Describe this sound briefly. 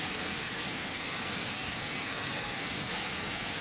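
Steady rush of heavy water pouring down a concrete dam spillway and churning into the pool at its foot.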